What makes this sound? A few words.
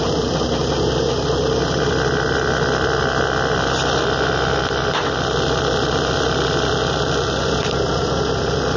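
diesel engine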